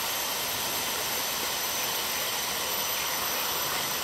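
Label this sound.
ambience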